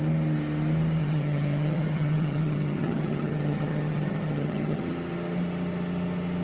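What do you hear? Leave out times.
New Holland 8160 tractor's diesel engine running steadily at low speed.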